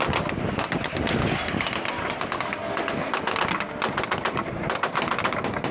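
Long rattling string of sharp cracks, several a second, like machine-gun fire: airshow pyrotechnics simulating gunfire during a mock Vietnam War air attack.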